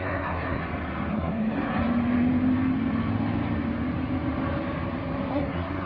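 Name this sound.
train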